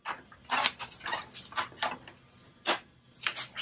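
Red plastic side trim panel of a BMW R1200GS Adventure being worked loose and pulled off by hand: a string of irregular plastic clicks, creaks and rustles.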